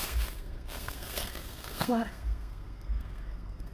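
Thin plastic produce bags rustling and crinkling in short bursts as they are handled, over a low rumble of handling noise on the microphone.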